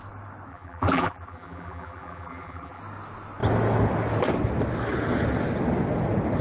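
A hard-shell field case packed with colored pencils hitting the concrete after a drop from a second-story window: one loud, sharp smack about a second in, then a second single sharp impact about four and a half seconds in over a steady outdoor hum.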